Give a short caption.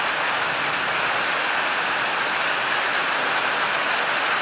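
Heavy summer rain pouring steadily: a dense, even hiss of a downpour on the ground, roofs and foliage.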